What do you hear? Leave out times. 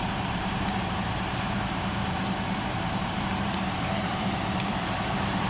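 Fire engine siren wailing in slow sweeps, each rising, holding briefly and falling.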